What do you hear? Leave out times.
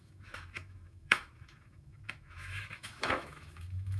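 Paper rustling and soft clicks as a picture book's pages are handled and turned.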